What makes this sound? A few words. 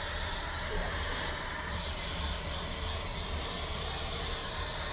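aerosol spray can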